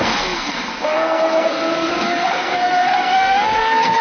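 Whine of a Traxxas Spartan RC speedboat's brushless motor (a 1600kv 4082) running across the water. It drops away just after the start, then comes back about a second in, climbing slowly in pitch and getting louder as the boat speeds up.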